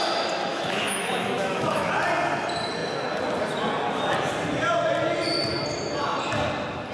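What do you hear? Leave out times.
Indoor basketball game in a large, echoing gym: the ball bouncing on the hardwood court, many short high sneaker squeaks, and players calling out indistinctly.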